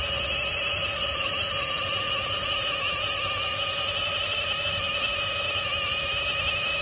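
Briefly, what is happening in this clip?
APR AP17 cordless drill motor running at a steady high speed with a constant whine.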